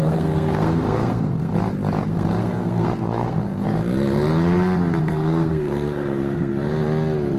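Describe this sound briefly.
Trail motorcycle engines running and revving, their pitch rising and falling repeatedly.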